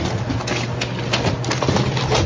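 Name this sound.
puppy paws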